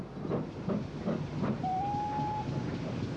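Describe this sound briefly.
Steam locomotive working a train.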